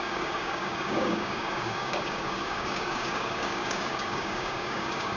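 Soft scraping and rustling of a minced-meat patty being rolled and pressed in dry breadcrumbs on a plate, over a steady background noise.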